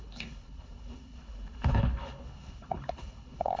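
Water poured faintly from a plastic bottle into a small plastic cup, then the plastic bottle set down on the table with one sharp knock about two seconds in. A few light clicks follow.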